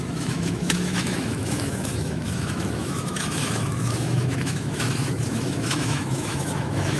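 Dry sand-cement discs crumbling in bare hands and gritty sand and gravel pouring through the fingers: a continuous crunching, trickling hiss with sharp crackles here and there. A low steady hum runs underneath.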